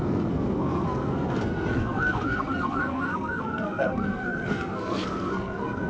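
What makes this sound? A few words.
siren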